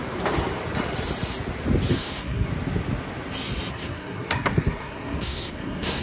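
Aerosol cleaner sprayed onto a motorcycle's front disc brake parts in about six short hissing bursts, over low workshop clatter.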